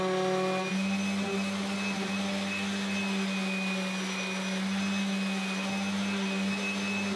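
Handheld random orbit sander running steadily with a constant-pitched motor hum while sanding the edges of a 3/4 inch plywood push stick.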